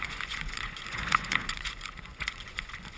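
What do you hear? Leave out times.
Skis hissing through powder snow on a run through trees.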